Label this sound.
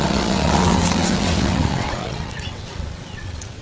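vehicle engine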